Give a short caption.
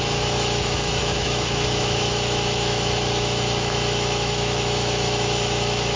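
Small engine of a portable generator running steadily at a constant speed, powering the cutting tool for the steel pipe, with a few light knocks.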